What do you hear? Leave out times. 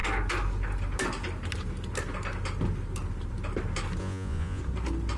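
Steady low outdoor rumble with scattered, irregular clicks and knocks.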